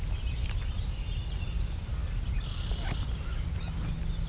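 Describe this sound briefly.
Outdoor morning ambience.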